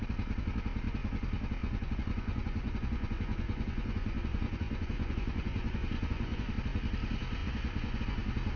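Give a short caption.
ATV engine idling steadily, with an even low pulse.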